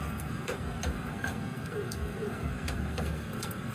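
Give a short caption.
A utensil clicking and clinking against a bowl as mashed banana is mixed in.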